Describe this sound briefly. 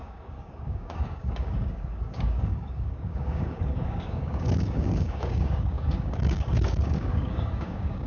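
Motor coach driving: steady low engine and road noise, with scattered short clicks and rattles.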